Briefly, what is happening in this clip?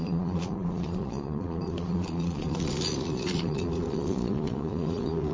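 Climbing gear clinking and jingling: metal carabiners and cams knocking together on a harness as the climber moves, in irregular clicks over a steady low hum.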